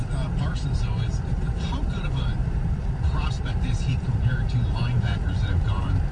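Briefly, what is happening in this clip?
Steady road and engine rumble of a car cruising at highway speed, heard from inside the cabin.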